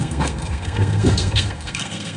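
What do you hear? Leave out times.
Toothbrush scrubbing teeth, an irregular scratchy rustle.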